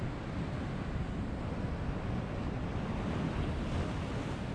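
Ocean surf breaking against a rocky shore in a steady wash, with wind buffeting the microphone and adding a low rumble.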